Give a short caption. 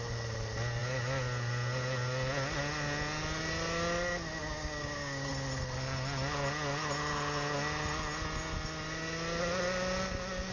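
Rotax Max Junior 125cc two-stroke kart engine at race pace, heard from on board the kart.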